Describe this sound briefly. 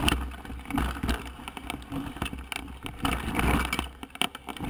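Mountain bike rolling down a rough trail of loose limestone rocks: tyres crunching over stones and the bike rattling with many quick knocks, over a steady low wind rumble on the microphone.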